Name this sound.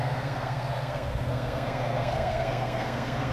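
diesel locomotive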